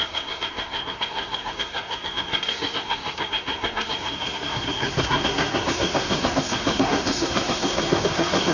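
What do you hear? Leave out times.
Class 423 steam tank locomotive 423.0145 approaching under steam, its exhaust beats growing steadily louder.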